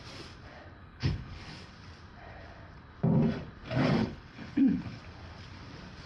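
Compost fork working soiled straw bedding inside a plywood brooder: a handful of wooden knocks and scrapes as the fork hits the boards and drags through the straw, the loudest about three seconds in.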